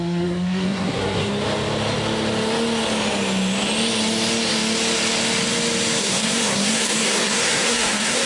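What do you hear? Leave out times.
Light Pro pulling tractor's engine at full throttle pulling the sled. It revs up at the launch and holds a loud, high run with a high whistle over it.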